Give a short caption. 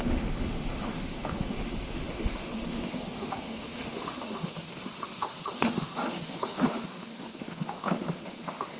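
Liv Hail mountain bike riding a dirt singletrack: tyre noise on packed dirt with frequent clicks and knocks as the bike rattles over roots and rocks.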